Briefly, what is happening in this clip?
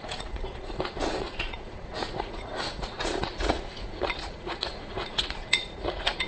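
Wooden chopsticks clicking and scraping against a ceramic rice bowl as rice is shovelled into the mouth, a quick run of small clinks and scrapes.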